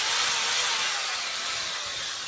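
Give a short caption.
Corded electric drill boring a hole into brick, a steady grinding with the motor's pitch wavering under load.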